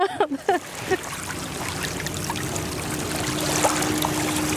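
Water splashing and trickling from the oars and along the hull of a wooden rowboat being rowed, with a faint steady hum underneath.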